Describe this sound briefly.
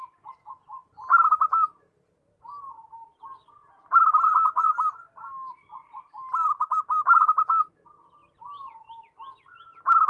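Zebra dove (perkutut) cooing.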